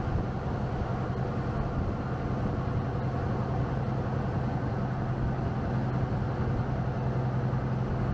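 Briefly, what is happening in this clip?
Saen Saep canal express boat's large diesel engine running steadily at cruising speed, a loud constant low drone, with the rush of the churning wake along the hull.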